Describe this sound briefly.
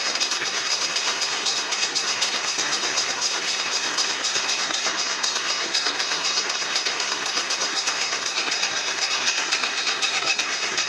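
Wire nail-making machine running: a loud, steady, rapid metallic clatter.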